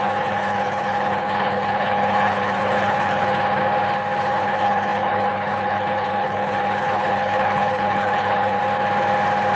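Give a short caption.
A steady mechanical hum with a constant high whine over lower tones, unchanging throughout.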